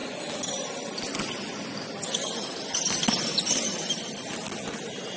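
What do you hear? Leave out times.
Basketball court sounds: short high sneaker squeaks on the floor and a few dull thuds of the ball over a steady hall noise.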